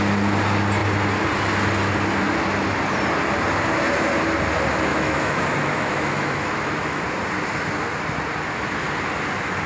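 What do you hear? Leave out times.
Light propeller airplane taking off at full power.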